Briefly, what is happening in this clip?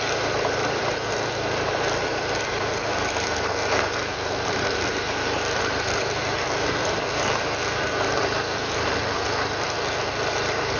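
Small motorcycle engine running at a steady speed while riding on a gravel road, with road noise.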